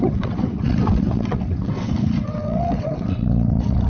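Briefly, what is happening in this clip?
Close-up sounds of a sheep being hand-milked into a plastic cup.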